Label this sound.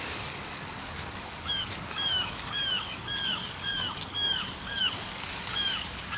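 waves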